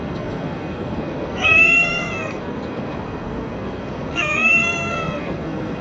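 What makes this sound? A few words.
cat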